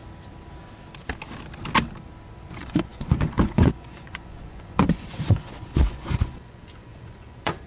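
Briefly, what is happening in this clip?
Handling noises in a small car cabin: rustling, clicks and knocks as cooking gear and food packages are set out on a wooden tray table.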